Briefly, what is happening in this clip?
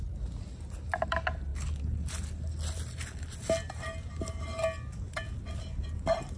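Metal cookware knocking and clinking at a wood cooking fire.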